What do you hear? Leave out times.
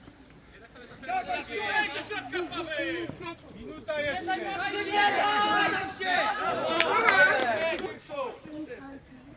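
Youth football players and touchline spectators shouting and calling across the pitch.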